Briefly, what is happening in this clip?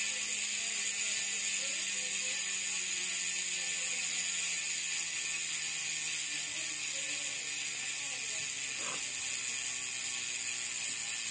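ARC MT009 Boost rear hub freewheeling as the wheel spins, its 114-click ratchet pawls ticking so fast that they blend into a fine, bee-like buzz that is not very loud. Beneath it a low hum falls slowly in pitch.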